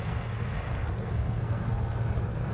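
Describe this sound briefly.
Skywalker 1900 RC plane's electric motor and propeller running steadily in flight, a low drone mixed with wind rush. Heard from the onboard camera.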